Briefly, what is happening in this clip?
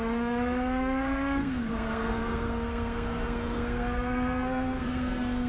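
Kawasaki Z800's inline-four through an Akrapovic exhaust under way.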